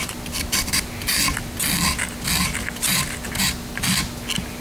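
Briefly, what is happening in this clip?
Medium-grit sandpaper rubbed by hand over the tip of a wooden dowel, rounding over its edges.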